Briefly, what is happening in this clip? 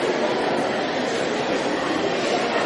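Steady crowd noise from an audience.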